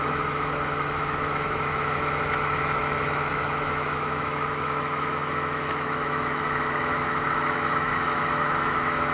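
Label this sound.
aircraft engine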